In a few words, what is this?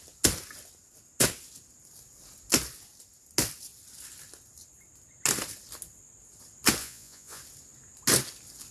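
machete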